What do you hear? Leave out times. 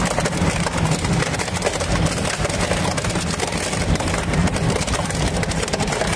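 Shredder machine crushing and breaking up material: a dense, continuous crackle of snapping and splintering.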